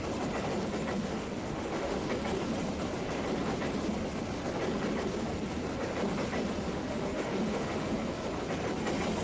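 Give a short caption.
A long string of empty open-top coal wagons rolling past: steel wheels on the rails make a loud, steady, unbroken running noise.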